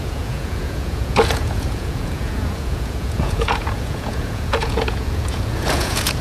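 Hands scraping and rustling through loose soil and handling a plastic container while picking up worms: a few short scrapes and crinkles, the longest cluster about five and a half seconds in, over a low steady outdoor rumble.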